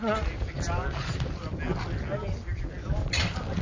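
People's voices talking, over a steady low rumble of wind on the microphone. A short noisy scuff comes near the end.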